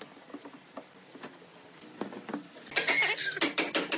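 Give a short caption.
Woodworking tools on wood: scattered light taps and knocks.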